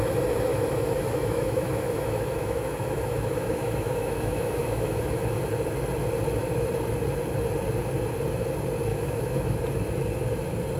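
Stainless steel electric kettle of about 2 kW at a full boil, water bubbling in a steady rumble that does not change.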